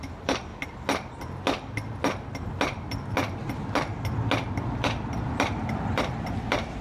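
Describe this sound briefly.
Stonemason's round-headed mallet striking a steel chisel into a sandstone coping stone, dressing its face.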